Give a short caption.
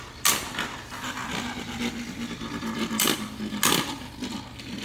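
Two Beyblade Burst spinning tops whirring around inside a bowl and clacking sharply against each other a dozen or so times as they collide.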